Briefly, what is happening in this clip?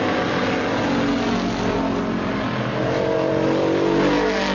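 Several hobby-class race pickup trucks running hard together, their engines rising and falling in pitch over and over as they come past and pull away around the track.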